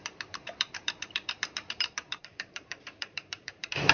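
Metal spoon whisking raw eggs in a small glass bowl, clicking quickly and evenly against the glass about nine times a second, then stopping near the end.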